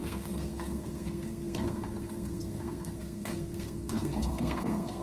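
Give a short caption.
A spatula pressing and scraping a spaghetti-and-vegetable pancake in a nonstick frying pan: a few faint scrapes.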